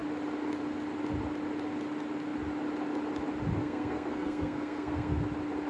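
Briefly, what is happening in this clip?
A steady motor hum holding one constant tone over an even hiss, with a few soft low thumps now and then.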